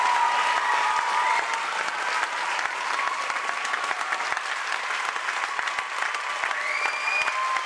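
Audience applauding a stage show's finale: dense, steady clapping. A held sung note fades out about one and a half seconds in.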